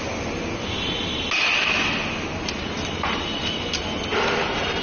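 A sharp metallic clank with a short ring about one and a half seconds in, followed by a few lighter metal clicks, from handling a long-handled manual lever pop-rivet gun on a steel frame.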